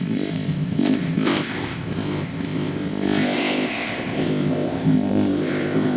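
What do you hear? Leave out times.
Motocross dirt bike engine revving up and falling back again and again as the rider works the throttle across the track.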